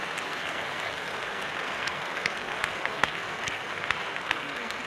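Studio audience applauding, a steady dense patter of many hands clapping with a few sharper claps standing out.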